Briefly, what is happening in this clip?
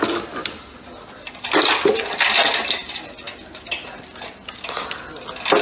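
Ice cubes clinking and clattering against a stainless steel water bowl as a puppy paws at them in the water.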